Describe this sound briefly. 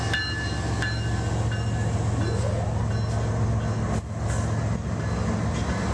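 Freight train passing close by.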